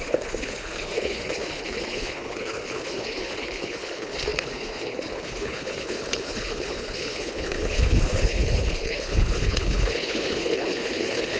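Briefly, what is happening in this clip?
Water gushing from an outfall pipe and splashing into a canal, a steady rushing and gurgling.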